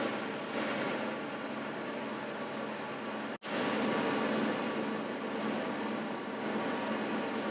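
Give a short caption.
Boxford metal lathe running steadily with a humming drive while a carbide-insert tool turns down the outside diameter of a bush. The cut swells louder and hissier in several stretches.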